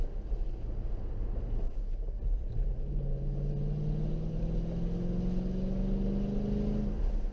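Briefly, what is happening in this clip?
Mercedes SLK 55 AMG V8 engine under way, heard from inside the car over a steady low road rumble. The engine note climbs several times as the car accelerates and drops back when the throttle eases.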